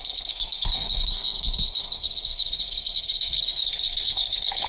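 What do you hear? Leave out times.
A steady, high-pitched, rapidly pulsing night chorus of calling frogs, with a few low thuds of footsteps through wet grass.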